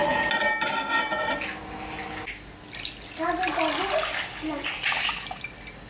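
Handling at a microwave oven as a cup is lifted out, with a clatter and a short held ringing tone. After that, warm milk pours in a stream into a glass bowl.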